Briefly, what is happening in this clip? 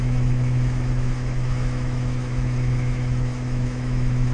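Beechcraft G58 Baron's twin piston engines and propellers droning steadily in flight, heard from inside the cockpit: an even, unchanging hum with a few steady low tones.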